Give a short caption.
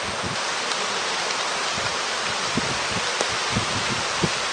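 Steady outdoor hiss that slowly grows louder.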